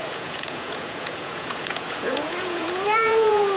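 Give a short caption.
Cat meowing: a faint short mew.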